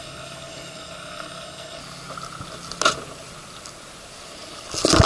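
Mostly quiet, with a faint steady hum and one small click partway through. Near the end come a few loud, rumbling bumps on the camcorder's own microphone.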